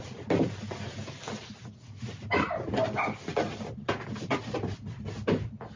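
A dog barking and whining a few times in short bursts, over the rustle of absorbent puppy pads being spread into a plastic pool.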